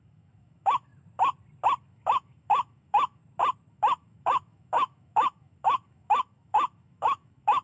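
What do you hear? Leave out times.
Recorded white-breasted waterhen calls played through a small speaker as a lure.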